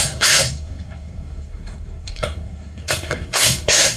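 Cordless impact wrench with a 13 mm socket, run in short bursts on the cylinder head bolts of a 1988 Club Car DS engine to loosen them for pulling the head. Two bursts come at the start and three or four more near the end.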